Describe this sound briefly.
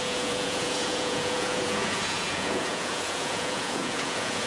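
Steady, loud industrial noise in a welding shop: a continuous rushing hiss over a faint low hum.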